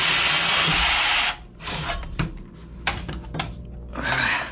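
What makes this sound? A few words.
bandsaw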